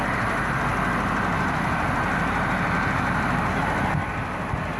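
Steady road-traffic noise from passing vehicles, easing a little about four seconds in, with a couple of light knocks near the end.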